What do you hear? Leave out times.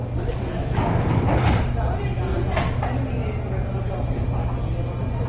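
Indistinct background voices over a steady low hum, the room noise of a restaurant dining room. A few short knocks of dishes being handled come through.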